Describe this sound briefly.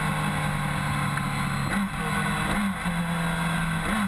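BMW K1200R's inline-four engine running at a steady cruise, with wind rush.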